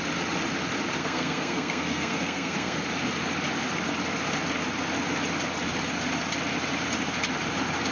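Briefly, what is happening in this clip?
Kubota rice combine harvester's diesel engine running steadily under load as the machine works through deep, soft mud.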